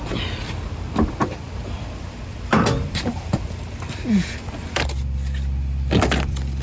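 Knocks and thumps of a Land Cruiser's front seat being lifted out through the door opening, with one loud thump about three seconds in and a few more knocks after it.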